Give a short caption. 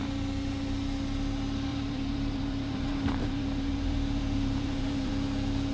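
A 2025 Ford Bronco Sport creeping down a rocky dirt trail.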